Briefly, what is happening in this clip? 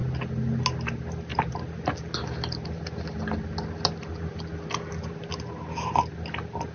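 Close-miked chewing of a soft dessert pastry, with many small wet mouth clicks and smacks.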